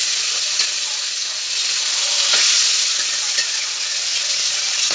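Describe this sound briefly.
Marinated pork pieces sizzling as they are sautéed in a hot wok, the sizzle slowly fading. A few sharp clicks come as a metal spatula stirs them against the wok.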